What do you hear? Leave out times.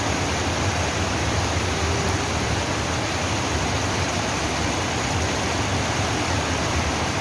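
Shallow stream water rushing over a low rock ledge in small cascades: a steady, really loud rush that never lets up.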